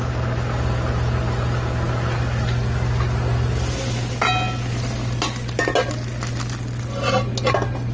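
Kalguksu noodle soup bubbling in a steel wok on a gas burner while a metal ladle stirs it, over a steady low hum. From about four seconds in, sharp metal clinks, one of them ringing, as the ladle and wok knock against a steel bowl while the soup is poured out.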